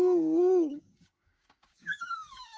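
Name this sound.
dog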